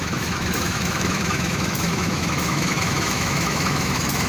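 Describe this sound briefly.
Train running on the rails: a steady, loud rumble of wheels on track.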